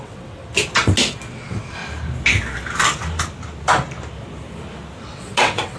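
Short knocks and clicks of kitchenware being handled on a tiled countertop, scattered unevenly, with the loudest knock near the end. No blender motor is running.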